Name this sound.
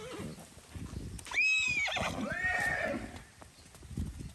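horse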